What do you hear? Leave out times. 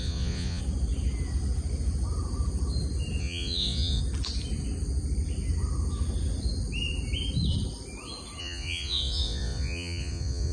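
Birds calling and chirping in short scattered phrases over a steady high insect drone, with three sharp clicks.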